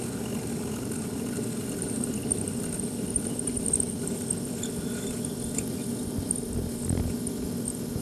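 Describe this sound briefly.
Delta drill press running steadily while a quarter-inch cobalt bit is fed slowly into a steel air fitting, boring out its passage.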